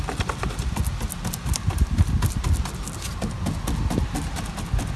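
Resin-laden paintbrush dabbing and stippling glass-fibre matting onto a fibreglass panel: a run of irregular soft pats and light taps.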